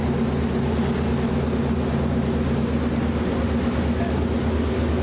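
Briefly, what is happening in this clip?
A fireboat's engines running steadily under way: an even, low drone that holds constant throughout.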